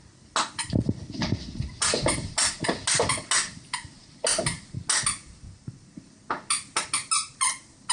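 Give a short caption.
Squeaky dog toys squeezed over and over as dogs bite and chew them. The squeaks are short and high and come in quick runs, with brief pauses between.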